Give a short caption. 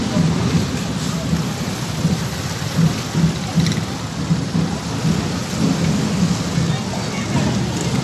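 Loud, steady low rumble of outdoor street noise with no distinct events, its level wavering unevenly.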